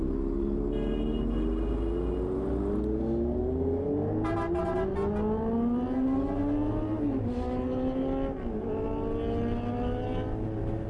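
Kawasaki Ninja 1000 inline-four engine pulling away and accelerating, its note rising steadily and then dropping sharply at gear changes about seven and eight and a half seconds in, over wind rumble on the helmet microphone. A brief high steady tone sounds about a second in.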